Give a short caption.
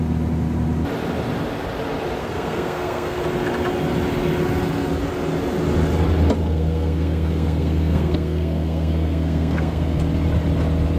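Vermeer horizontal directional drill's diesel engine running at a steady drone.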